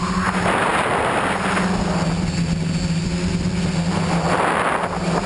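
Multirotor tricopter's electric motors and propellers humming steadily, heard from the aircraft's own camera, the pitch easing slightly as the throttle changes. Rushing air noise swells over the hum twice.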